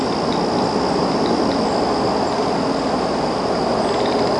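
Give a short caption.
Insects, crickets or similar, trilling in one steady high note over faint woodland ambience.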